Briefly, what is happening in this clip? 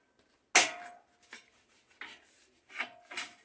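Scattered sharp knocks and clicks, each with a brief ring, as a rim ring is pressed and fitted onto the top edge of a porcelain-enamel washing-machine basket.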